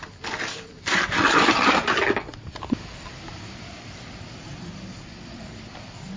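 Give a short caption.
A puppy biting and crushing an empty plastic water bottle.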